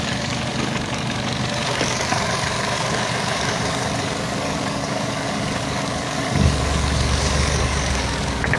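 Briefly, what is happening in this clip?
Chevrolet Aveo's 1.2-litre four-cylinder petrol engine idling steadily, heard up close in the engine bay.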